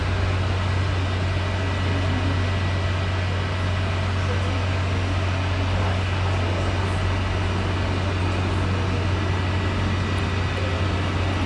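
Boeing 737-500's twin CFM56-3 turbofan engines at takeoff thrust as the airliner lifts off and climbs away: a steady jet rumble with a strong low hum.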